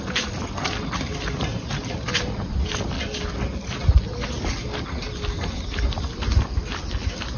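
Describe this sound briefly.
Footsteps of someone walking on an asphalt street at an even pace, heard as regular low thumps close by.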